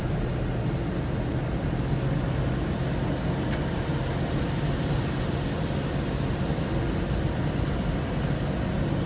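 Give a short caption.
Steady low rumble of a car's engine and tyres, heard from inside the cabin as it drives along a wet road.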